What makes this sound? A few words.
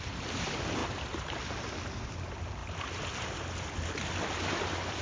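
lake waves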